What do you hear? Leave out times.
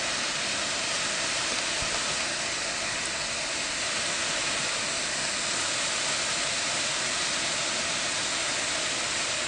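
Waterfall falling down a rock face: a steady, hissing rush of water and spray.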